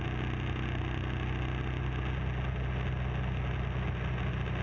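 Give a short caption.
BMW F650 motorcycle engine running at a steady cruising pace.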